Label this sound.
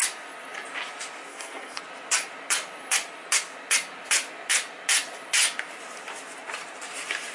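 knife cutting paper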